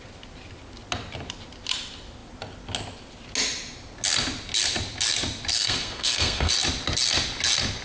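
Ratchet wrench clicking in short strokes about twice a second from about four seconds in, after a few scattered clicks, as it runs down the top nut of a coilover shock assembly.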